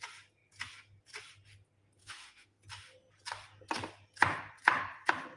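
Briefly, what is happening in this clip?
Kitchen knife chopping tomato on a wooden cutting board.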